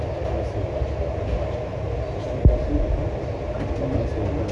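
Steady low background rumble and hum, with one sharp low thump about halfway through and a short sharp click near the end.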